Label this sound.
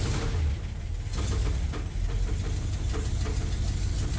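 truck engine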